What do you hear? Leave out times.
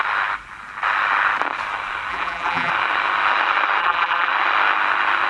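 Monatone transistor clock radio on medium wave giving only hiss and static from its speaker, with no station received.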